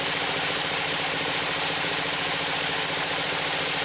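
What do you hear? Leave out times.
Vertical band sawmill running steadily, its blade sawing through teak, a continuous mechanical hum under a strong high hiss.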